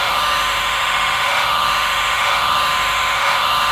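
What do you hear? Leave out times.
Cordless electric hair clippers buzzing steadily while cutting hair at the side of the head.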